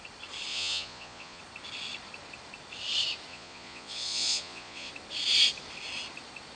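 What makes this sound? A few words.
barn owl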